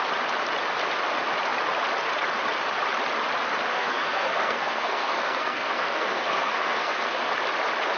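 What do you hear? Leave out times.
Shallow rocky stream running over stones: a steady, even rush of flowing water that does not change.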